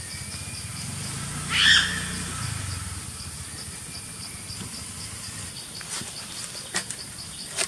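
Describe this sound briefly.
Steady chorus of forest insects, a pulsing buzz with a high steady whine.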